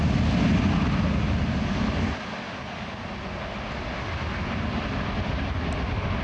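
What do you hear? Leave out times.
Boeing 737-800's CFM56-7B turbofans spooling up to takeoff thrust.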